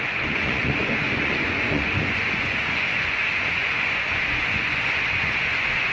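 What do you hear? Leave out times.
Rain falling steadily in a thunderstorm, a constant hiss.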